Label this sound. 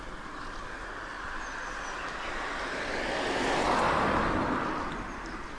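car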